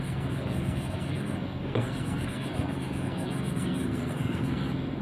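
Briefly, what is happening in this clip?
Apple Pencil tip tapping and stroking on an iPad Pro's glass screen during sketching.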